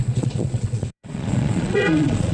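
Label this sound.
engine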